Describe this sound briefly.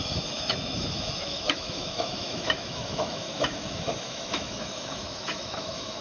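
A 15-inch-gauge steam train rolling slowly past.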